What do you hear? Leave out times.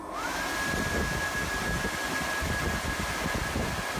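Vacuum thermoforming machine working.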